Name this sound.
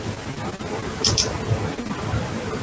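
computer mouse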